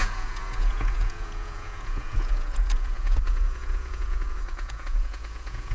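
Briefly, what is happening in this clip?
Kawasaki KDX125 two-stroke single-cylinder enduro engine under way, revving up and down as the bike is ridden.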